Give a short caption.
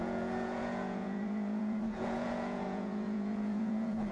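Škoda Favorit 136 L rally car's 1.3-litre four-cylinder engine at high revs flat out, heard from inside the cabin. The pitch mostly holds steady, with brief breaks at gear changes.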